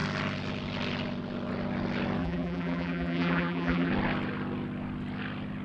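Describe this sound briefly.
Rolls-Royce Merlin V12 of a Hispano HA-1112-M1L Buchón, a licence-built Messerschmitt 109 G-2, pulling up into a steep climb.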